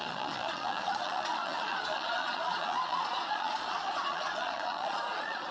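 A studio audience laughing, many voices together, at an even level throughout.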